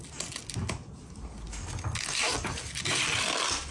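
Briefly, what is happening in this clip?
Fresh ears of corn being husked by hand: the green husks tear and rustle in short strokes.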